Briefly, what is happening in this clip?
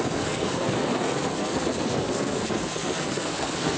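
A 2002 Malibu ski boat with its LS1 V8 engine under way, towing a skier: a steady mix of engine drone and rushing water and spray.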